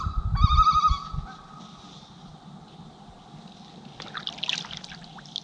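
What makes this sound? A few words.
loon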